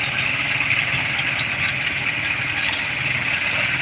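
An engine idling steadily, with a low rumble under a hiss. It cuts off suddenly near the end.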